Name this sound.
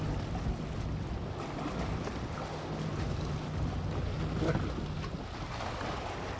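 outboard motor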